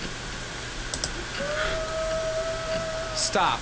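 A few faint computer mouse clicks about a second in. A faint steady tone follows for about two seconds, and a short falling vocal sound comes near the end.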